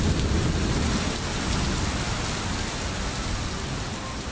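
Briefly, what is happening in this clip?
Steady hiss of rain with a low rumble underneath, on a wet road.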